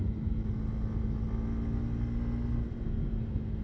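Sport motorcycle riding at a steady pace, its engine holding one even note over a low road and wind rumble, picked up by a helmet-mounted lavalier microphone.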